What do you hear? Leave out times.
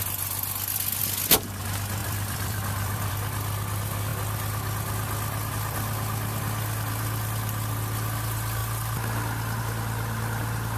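A Cessna 172's piston engine and propeller running at low power while taxiing, heard inside the cabin as a steady hum.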